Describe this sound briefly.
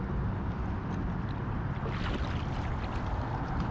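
Water sloshing and gurgling around a kayak under a steady low rumble.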